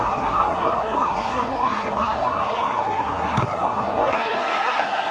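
A siren yelping up and down quickly, about three swings a second, easing off near the end.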